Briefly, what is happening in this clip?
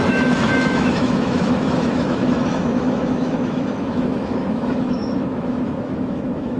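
BNSF double-stack intermodal container train passing at close range: the steady noise of its well cars' wheels running on the rails.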